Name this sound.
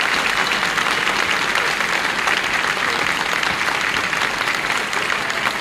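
applause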